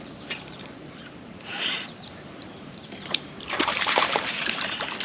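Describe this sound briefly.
Water splashing and sloshing in several short bursts.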